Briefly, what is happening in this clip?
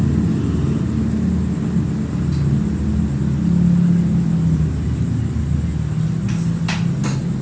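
A steady low engine-like rumble, as of a motor vehicle running.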